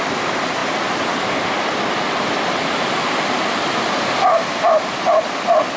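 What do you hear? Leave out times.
Ocean surf breaking steadily.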